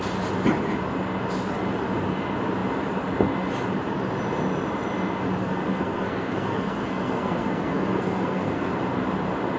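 Steady background hiss with a constant low electrical hum from a small built-in microphone, broken by two short light clicks, about half a second in and again about three seconds in.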